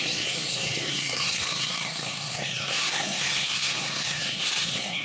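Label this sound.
cooking pot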